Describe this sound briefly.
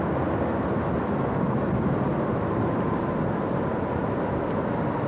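Steady outdoor rumble of distant engine noise, with no distinct events.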